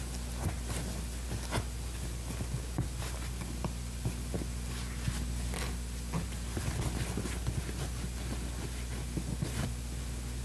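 Hand-stitching leather upholstery: scattered small ticks, taps and rustles as the needle and thread are worked through the leather and the hide is handled, over a steady low hum.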